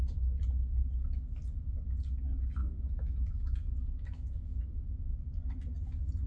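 Irregular small crunches and clicks of a dry dog treat, about two a second, over a steady low hum.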